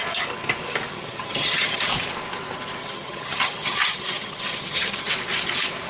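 A small breaded test piece frying in hot oil in a nonstick frying pan: a light sizzle with scattered pops and crackles, about half a dozen, the loudest about one and a half and three and a half seconds in.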